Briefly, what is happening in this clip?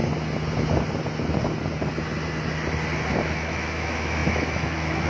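Three-wheeled electric loader rickshaw driven over rough dirt: its steel flatbed and frame clatter over a steady low hum, with wind buffeting the microphone.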